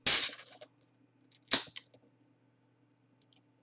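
A can of Murphy's Irish Stout being cracked open: the pull-tab pops and gas hisses out in a loud burst just after the start, followed about a second and a half later by a second, shorter sharp snap.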